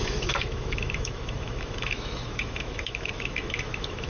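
Scattered raindrops tapping irregularly on a hard surface close by, over a steady low rumble.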